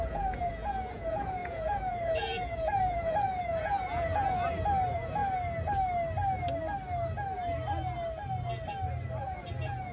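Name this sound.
siren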